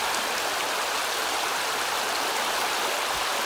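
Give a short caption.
Shallow river water running over a bed of rounded cobbles: a steady, even babble.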